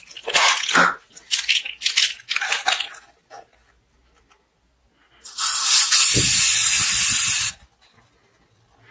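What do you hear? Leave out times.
Thin disposable gloves being pulled on and worked over the hands, giving a long run of crinkling, snapping rustles.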